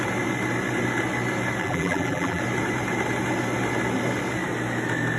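Electric stand mixer running steadily with a high motor whine, its paddle beater creaming butter in a steel bowl. The mixer is switched off at the end and the sound stops abruptly.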